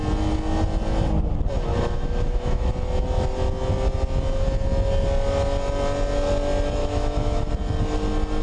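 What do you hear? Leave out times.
BMW E30 race car's engine heard from inside the cockpit, pulling hard through the gears.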